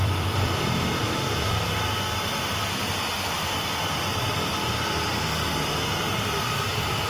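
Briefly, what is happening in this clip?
Electric rotary car polisher running steadily at constant speed, its foam pad buffing car paint, a continuous motor whine over a rushing noise.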